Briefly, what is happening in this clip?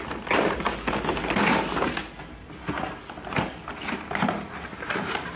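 Cardboard shipping case being handled and opened by hand: flaps and packing tape rustling and crinkling, with scattered sharp clicks.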